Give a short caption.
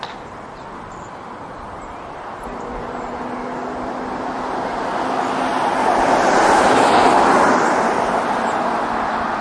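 Light residential street traffic.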